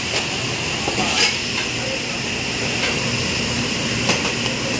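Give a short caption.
Steady roar of a commercial wok range and its extraction hood, with scattered sharp clinks of metal utensils against woks and steel bowls.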